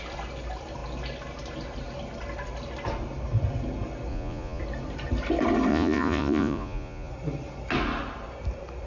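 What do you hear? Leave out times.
Commercial flushometer toilet flushing.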